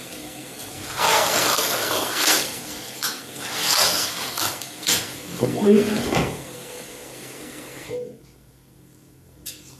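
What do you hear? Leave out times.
Paper adhesive tape being pulled off the roll in several short, sharp rips and wrapped around a cloth bundle.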